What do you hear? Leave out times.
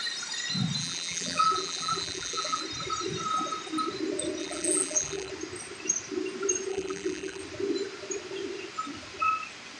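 Can palletizer and conveyors running on a canning line, a steady mechanical hum with thin high whines.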